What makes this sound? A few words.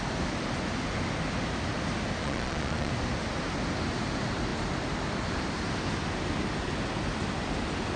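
running water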